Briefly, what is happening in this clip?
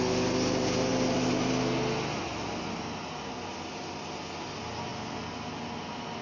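DIY bandsaw mill's engine running with the blade sawing through a spruce log.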